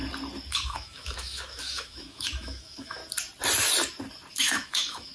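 Chewing and a crunchy bite into a slice of unripe green mango, the bite about three and a half seconds in being the loudest sound, followed by a few sharp crunching clicks.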